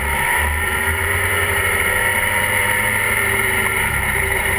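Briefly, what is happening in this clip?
Snowmobile engine running steadily under way on the trail.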